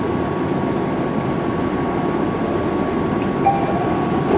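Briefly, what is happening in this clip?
Cabin noise inside a moving TTC transit vehicle: the steady drone of the running vehicle with a constant high whine.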